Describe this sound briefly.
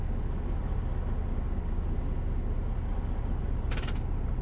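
Semi truck's engine idling with a steady low rumble, heard from inside the cab.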